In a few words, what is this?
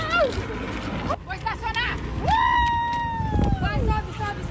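tricycle wheels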